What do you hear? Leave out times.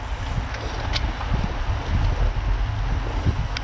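Wind rumbling on the microphone of an action camera mounted on a road bike riding in a group, with tyre and road noise from the bunch underneath.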